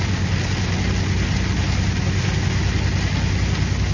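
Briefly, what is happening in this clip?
Truck engine running steadily while driving, heard from inside the cab, over a steady hiss of road and rain noise.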